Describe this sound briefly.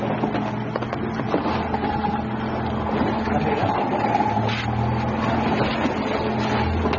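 Boat's outboard motor running steadily, a low even hum, with water and wind noise and a few short knocks.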